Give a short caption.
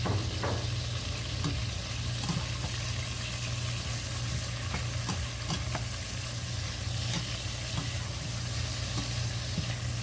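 Chicken pieces with onion, garlic and ginger sizzling in oil in a stainless steel pot, sautéing. Frequent clicks and scrapes come from a metal utensil stirring against the pot, over a steady low hum.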